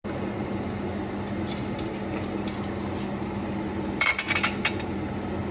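Metal kitchen tongs set down on a ceramic plate: a quick cluster of sharp clinks about four seconds in, over a steady low hum. The sound begins after a moment of dead silence.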